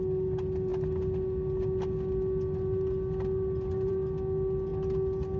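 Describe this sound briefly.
Airliner cabin noise during the landing roll-out: a steady low rumble from the wheels and engines with a loud, steady whine at one pitch.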